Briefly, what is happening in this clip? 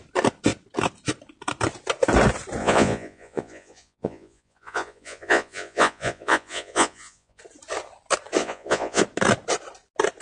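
Paper being trimmed with a blade guided along the edge of a vanity-case lid: faint runs of quick, scratchy cutting strokes in bursts.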